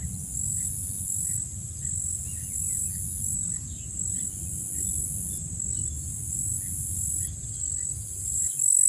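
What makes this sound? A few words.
insects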